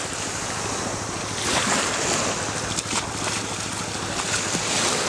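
Wind buffeting the microphone over gently lapping shallow sea water, with splashing from a swimmer diving in.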